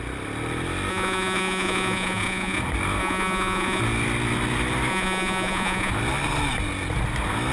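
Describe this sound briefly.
A sport quad (ATV) engine runs under throttle on a dirt track. Its pitch climbs and drops again and again as the rider accelerates and shifts.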